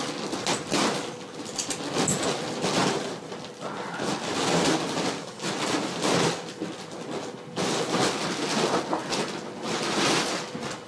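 Clear plastic wrapping being pulled and torn off a new complete skateboard: continuous crinkling and rustling with irregular sharper crackles.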